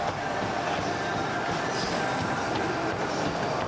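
Several gym treadmills running with people walking on them, a steady mechanical rumble of belts and motors.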